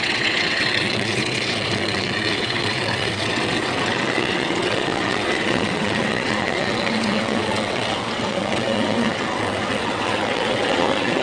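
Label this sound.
model train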